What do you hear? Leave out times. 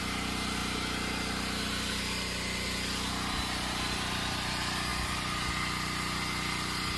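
A steady motor hum runs throughout, with a cordless drill spinning a round scrub brush to agitate cleaning solution into upholstery fabric.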